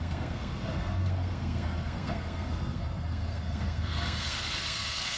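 Western Maryland Scenic Railroad 734, a 2-8-0 steam locomotive, rumbling low and steady as it draws slowly closer. About three and a half seconds in, a loud steady hiss of steam starts from the cylinder area at the front of the engine.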